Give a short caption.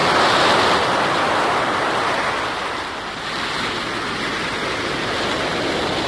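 Surf washing steadily on a shore, swelling and easing.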